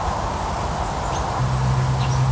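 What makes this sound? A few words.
bird calls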